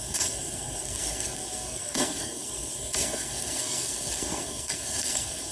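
A series of sharp knocks at uneven intervals, about five in all, the loudest two a second apart in the middle.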